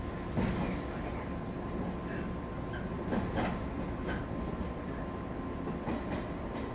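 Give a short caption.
JR 115 series electric train standing at a station, its equipment giving a steady hum and noise, with a few short knocks and clicks scattered through.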